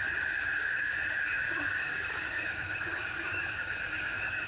桃米巷, 桃米里 - Frogs sound
Ecological pool, Frogs chirping
Zoom H2n MS+XY
Puli Township, 桃米巷16號, 17 May 2016